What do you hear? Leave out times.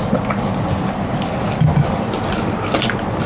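Two Welsh corgis biting and chewing watermelon wedges off plates: irregular wet crunches and clicks.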